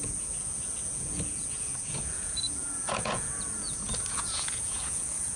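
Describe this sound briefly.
Outdoor dawn ambience: a steady high insect hum with scattered bird chirps. A few sharp knocks break through.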